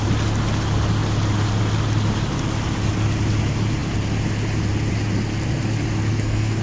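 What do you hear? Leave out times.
Motorboat running at speed: a steady engine drone under the rush of spray and water along the hull.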